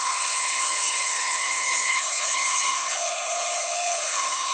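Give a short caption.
Bosch GKS 185-LI cordless brushless circular saw with an Expert for Wood blade ripping a wooden beam lengthwise at full cutting depth.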